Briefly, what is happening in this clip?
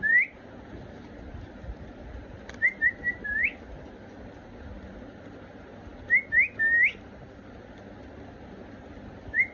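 Young budgerigar chirping.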